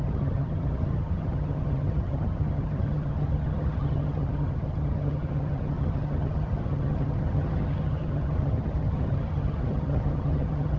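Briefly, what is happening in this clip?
DAF truck driving steadily: a constant low rumble of engine and road noise.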